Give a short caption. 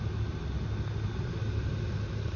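Car engine idling, heard from inside the cabin as a steady low hum.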